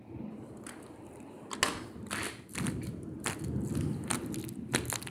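Rainstorm with a steady low rush, broken from about half a second in by many irregular sharp knocks and crackles.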